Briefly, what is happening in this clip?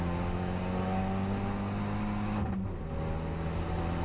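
Renault Mégane 3 RS's turbocharged four-cylinder engine heard from inside the cabin, pulling hard.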